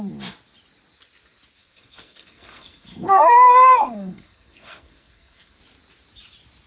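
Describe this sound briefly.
Dog barking timidly at a frog.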